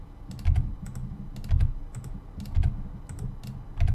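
Clicks of a computer keyboard and mouse: four louder clicks with a low thud, about one a second, with lighter clicks between them.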